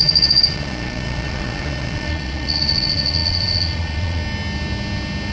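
Mica2 mote sounders giving high-pitched acoustic ranging beeps: a rapidly pulsed beep of about a second at the start, then a fainter steady beep of about a second some two and a half seconds in. These are the acoustic time-of-flight pulses the actuating motes send alongside a radio message so the listening mote can work out its distance. A faint electrical hum runs underneath.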